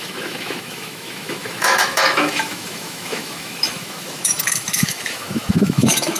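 Metal parts of a small combine harvester being handled and fitted by hand: scattered clinks and clanks, with a cluster of knocks about one and a half seconds in and more around four and a half and five and a half seconds in.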